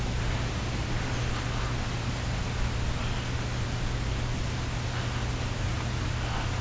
Soundscapes > Nature
BIRDTrop-Zh6 Three macaws communicating with each other, birds, people, walla, distant traffic, cicadas, INPA, park, near indigenous souvenir store FILI URPRU
Pássaros. Três araras se comunicando, pássaros, pessoas passando, vozerio, trânsito distante, cigarras, INPA (Instituto Nacional de Pesquisa da Amazônia), próximo à loja de itens indígenas. Gravado no INPA, Manaus, Amazonas, Amazônia, Brasil. Gravação parte da Sonoteca Uirapuru. Em stereo, gravado com Zoom H6. // Sonoteca Uirapuru Ao utilizar o arquivo, fazer referência à Sonoteca Uirapuru Autora: Beatriz Filizola Ano: 2025 Apoio: UFF, CNPq. -- Birds. Three macaws communicating with each other, birds, people pass by, walla, distant traffic, cicadas, INPA, park, near indigenous souvenir store. Recorded at INPA, Manaus, Amazonas, Amazônia, Brazil. This recording is part of Sonoteca Uirapuru. Stereo, recorded with the Zoom H6. // Sonoteca Uirapuru When using this file, make sure to reference Sonoteca Uirapuru Author: Beatriz Filizola Year: 2025 This project is supported by UFF and CNPq.
amazonia, nature, macaws, park, amazon, ambience, birds, forest, field-recording, araras